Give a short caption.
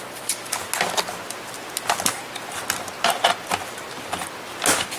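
Plastic clicks, snaps and key clatter of a Lenovo ThinkPad E550 keyboard being pried loose from its palmrest with a thin tool and lifted out, in irregular sharp taps.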